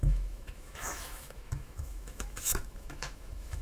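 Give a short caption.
Tarot cards being shuffled and drawn by hand: a run of irregular soft clicks, flicks and rustles of card stock.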